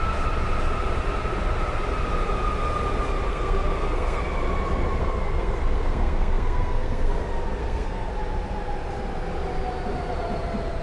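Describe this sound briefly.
Berlin U-Bahn Type G train running and slowing, its motor whine falling steadily in pitch over the rumble of the train, the sign of the train braking.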